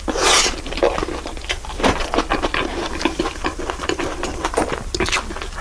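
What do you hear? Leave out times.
Close-miked eating of a crisp croffle (croissant waffle) topped with whipped cream: a steady run of crackly crunching and chewing mouth sounds.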